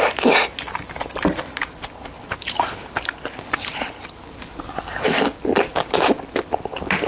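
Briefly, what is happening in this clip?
Close-miked eating of curry with rice.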